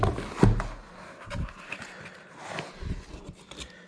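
A cardboard box being handled and its lid opened: a few knocks and scrapes of cardboard, the loudest about half a second in.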